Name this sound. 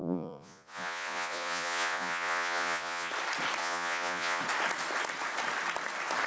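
applause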